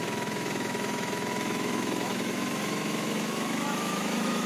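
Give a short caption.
Small engine of the vehicle carrying the recorder running steadily while driving, with road and wind noise. A faint whine dips and rises slowly.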